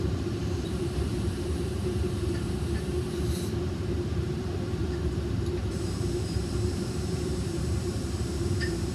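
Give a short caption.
Steady low rumble with a constant hum from a lab fume hood's ventilation running.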